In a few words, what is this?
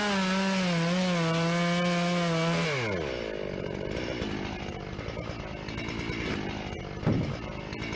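chainsaw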